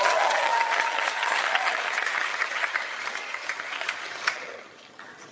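Large audience clapping and cheering, with whoops near the start. The applause thins out and fades over about five seconds.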